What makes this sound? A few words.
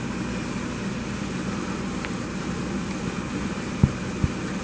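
background hum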